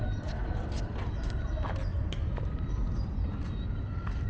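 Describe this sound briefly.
Chickens clucking faintly in short, scattered calls, over a steady low background rumble.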